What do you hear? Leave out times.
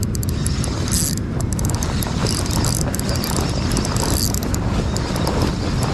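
Shimano 14 Stella C3000S spinning reel being wound against a hooked fish: a steady mechanical whirr with rapid fine clicking.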